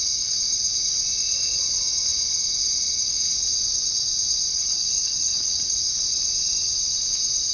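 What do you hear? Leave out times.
Steady high-pitched buzzing chorus of night insects in tropical rainforest.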